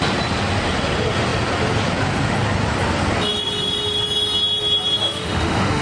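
Busy street background noise, a steady traffic-like rumble with murmur. Past the middle the rumble thins and a steady tone holds for about two seconds, then the street noise returns.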